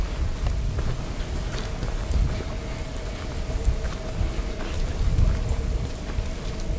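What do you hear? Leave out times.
Footsteps on a forest trail, with the handheld camera's handling rumble and scattered small clicks and knocks. A faint steady hum runs underneath.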